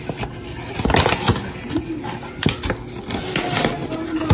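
Paper flour bag rustling and crinkling while a measuring cup is dug into the flour, with a few sharp knocks and scrapes of the cup.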